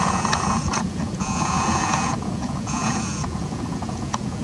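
Camera lens motor whirring in three short bursts, about a second each, as the lens adjusts focus on a bird behind branches. A faint click comes near the end.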